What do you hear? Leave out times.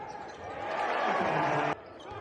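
Basketball game sound in an arena.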